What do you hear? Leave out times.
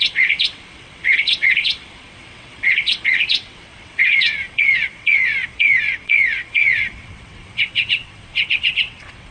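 Small birds chirping in quick runs of three to five short, falling chirps.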